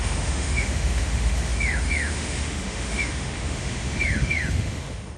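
Wind rushing on the microphone over the low rumble of a ferry under way and the sea, with short high falling chirps in a regular pattern of one, then two, about every two and a half seconds. It all drops away just before the end.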